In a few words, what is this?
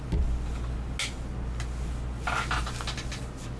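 room tone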